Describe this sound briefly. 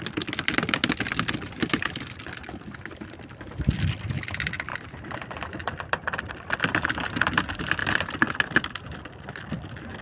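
Fast, irregular tapping and rattling that swells and fades in waves, from freshly caught tongkol (small mackerel tuna) beating their tails on the boat's wooden deck and splashing on the multi-hook line as it is hauled in.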